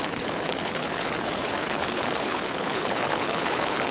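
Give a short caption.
Yamaha R1 motorcycle inline-four engine of a Locost race car running hard at speed, heard from onboard with wind rushing over the microphone.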